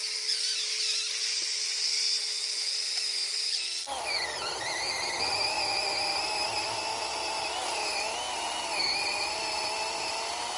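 DeWalt 12-inch cordless electric chainsaw running with a steady whine. About four seconds in it bites into a log: the pitch drops and wavers under load, with the rough chatter of the chain cutting wood. Near the end the pitch rises as it finishes the cut, then the motor stops abruptly.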